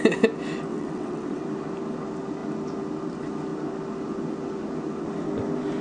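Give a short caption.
Countertop air fryer running: a steady fan-and-heater hum with one constant tone.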